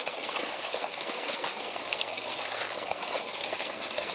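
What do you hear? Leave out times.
Water running and splashing steadily as vegetables are washed in it by hand.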